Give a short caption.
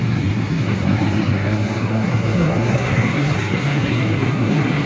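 A pack of dirt-track stock cars racing, many engines running at once and rising and falling in pitch as the cars work through the turn.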